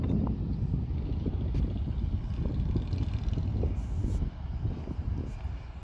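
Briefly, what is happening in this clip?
Wind buffeting the microphone.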